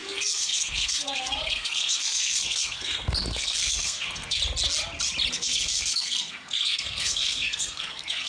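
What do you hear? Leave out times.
A flock of budgerigars chattering continuously, a dense mix of many short high chirps and lower warbling calls.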